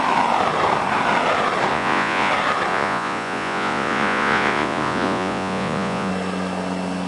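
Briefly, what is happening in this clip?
A motor vehicle going by on the road.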